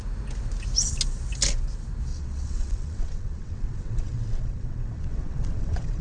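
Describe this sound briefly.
Car driving, heard from inside the cabin.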